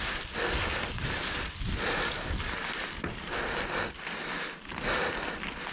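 Mountain bike riding down a dirt trail: wind rushing over the microphone in uneven surges, tyres rolling over dirt, and a couple of sharp clicks from the bike about three seconds in.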